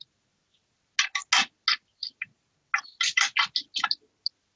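Sharp metallic clicks and clinks of small steel parts being handled and fitted into the delivery valve holders on top of an inline diesel fuel injection pump. They come in two irregular clusters, about a second in and about three seconds in, with a few faint ticks after.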